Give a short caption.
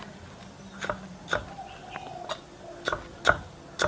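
Kitchen knife chopping ginger into small dice on a thick round wooden chopping block: irregular sharp knocks of the blade on the wood.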